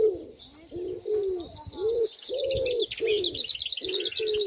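Birds calling: a low cooing note repeated about twice a second, joined by a high, rapid trill from about one and a half seconds in.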